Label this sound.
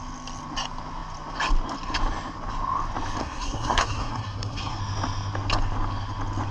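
gaff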